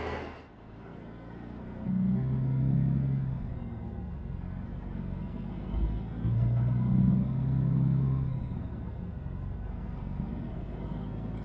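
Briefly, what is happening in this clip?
A loud, steady diesel engine runs close by, with a few sharp metallic clicks and knocks as the trailer's air-line couplings are handled.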